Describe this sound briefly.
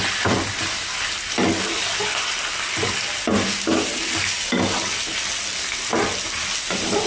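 Chicken and pork pieces sizzling in oil in a nonstick frying pan, stirred with a wooden spatula.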